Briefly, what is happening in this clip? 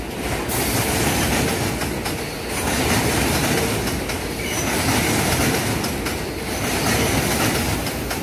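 A New York City subway train runs slowly along elevated track.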